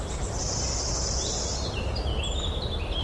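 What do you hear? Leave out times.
Several songbirds singing: short high chirps and warbled phrases.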